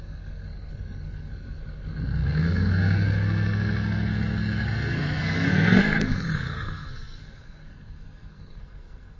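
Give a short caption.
Pickup truck engine idling steadily.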